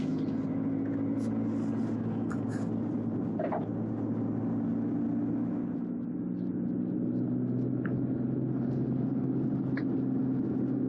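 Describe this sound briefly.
A car engine and its tyres driving on a wet road, heard from inside the car: a steady low drone with a few faint clicks and ticks.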